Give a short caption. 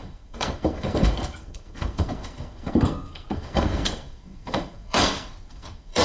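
Someone rummaging through a refrigerator, shifting things around: irregular knocks, clatters and short rustles, with a few heavier thumps.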